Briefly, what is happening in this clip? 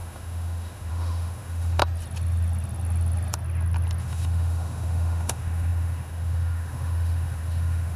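Long freight train of hopper wagons passing in the distance.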